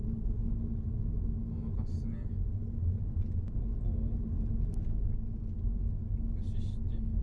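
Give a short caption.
Inside the cabin of a Honda Odyssey minivan on the move.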